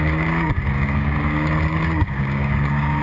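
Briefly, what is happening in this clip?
Suzuki SV650 V-twin racing motorcycle heard onboard.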